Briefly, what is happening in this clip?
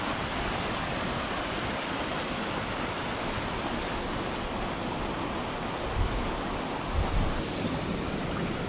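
Steady rush of a mountain stream and small waterfall pouring over rocks.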